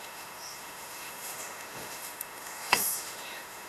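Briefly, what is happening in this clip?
Cored clay bricks being set on one another.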